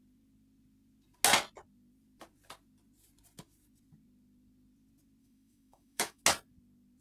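Plastic HD DVD cases being handled and swapped in the hand: a loud clack about a second in, a few light clicks after it, and two knocks in quick succession near the end, over a low steady hum.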